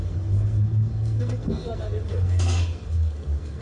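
Street-market background: a steady low rumble, faint voices, and a few light clicks, with a brief loud rustle about two and a half seconds in.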